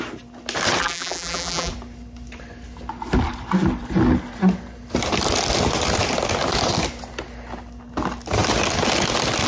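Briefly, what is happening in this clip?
Paper fast-food bags and wrappers crinkling in repeated stretches as food is unpacked and set out on a table.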